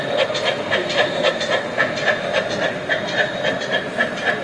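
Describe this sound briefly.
Model pannier tank steam locomotive running with a train of goods vans.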